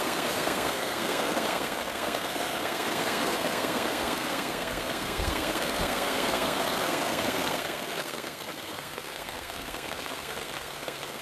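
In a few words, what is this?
rain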